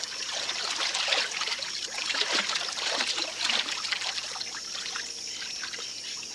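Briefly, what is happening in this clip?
Steady high-pitched chorus of insects, with occasional short bird chirps.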